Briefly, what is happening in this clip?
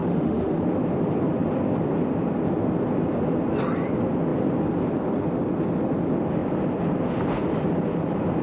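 Jet airliner cabin noise during the takeoff roll and liftoff: the engines at takeoff power and the wheels on the runway make a steady, loud rumble.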